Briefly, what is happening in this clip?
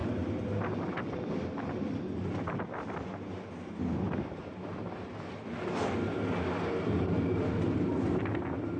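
Rorschach-Heiden-Bahn train heard from inside its open coach: a loud, steady running rumble of wheels on rails with a low electric hum, and a few sharp knocks along the way.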